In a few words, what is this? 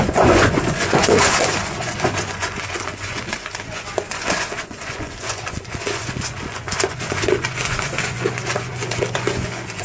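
goats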